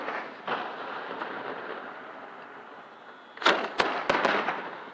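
Aerial fireworks shells bursting close overhead: one bang about a second in, then a loud cluster of four sharp bangs in quick succession about two-thirds of the way through. A continuous crackle of glittering stars carries on between the bangs.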